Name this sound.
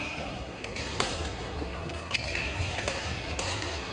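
badminton rally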